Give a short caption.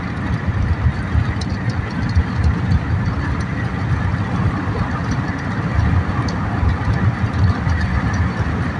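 Road and engine noise inside a moving car's cabin: a steady low rumble that runs on without a break.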